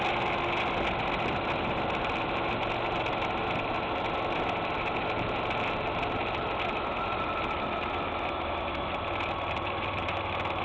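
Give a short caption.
Twin-cylinder motorcycle engine running steadily under way.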